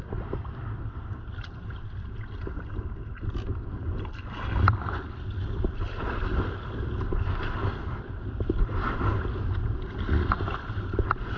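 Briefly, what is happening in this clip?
Wind buffeting the camera microphone with a steady low rumble, over the splash of kayak paddle blades dipping and pulling through choppy lake water and small waves lapping the hull.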